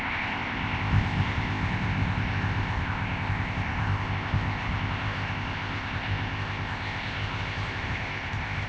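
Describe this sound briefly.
Steady road traffic noise from cars passing on a multi-lane road.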